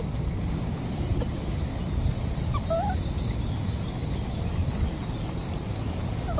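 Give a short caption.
Baby monkey giving short, thin cries.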